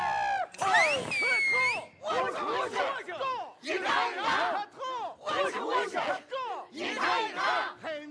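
The Shaanxi Laoqiang opera ensemble shouting together in chorus, in short rhythmic bursts about once a second. A single high rising cry comes about half a second in.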